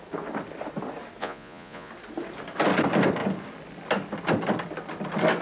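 A series of knocks and clunks in several short clusters, the loudest about three seconds in.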